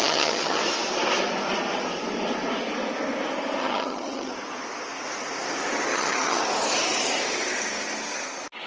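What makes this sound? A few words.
jet aircraft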